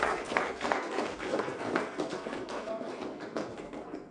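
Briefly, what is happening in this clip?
Audience applause.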